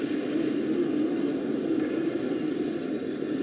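Steady, even background rumble of an indoor ice hockey arena during a stoppage in play, with no distinct impacts or calls standing out.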